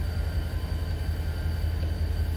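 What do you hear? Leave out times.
Freight train of coal hopper cars rolling past: a steady deep rumble of wheels on rail, with a faint on-and-off high tone.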